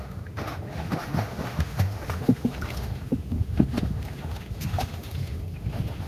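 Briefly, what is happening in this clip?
Water splashing and sloshing in short, uneven bursts as people wade and swim through chest-deep floodwater.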